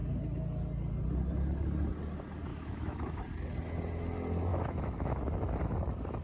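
Riding a motor scooter: the engine running under a loud, uneven rumble of wind buffeting the microphone.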